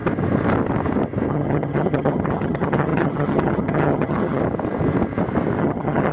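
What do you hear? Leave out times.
Wind rushing and buffeting over the microphone of a moving motor scooter, a steady gusty rush with the ride's rumble underneath.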